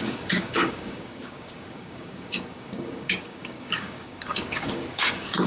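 Tarot cards being handled on a tabletop: a dozen or so light, irregular taps and clicks of card stock as cards are lifted off and laid onto the decks, the loudest few near the end.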